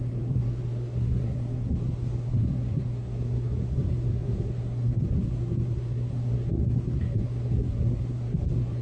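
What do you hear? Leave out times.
Distant thunder rolling low and unevenly after a lightning strike, with scattered soft low thumps over a steady low hum.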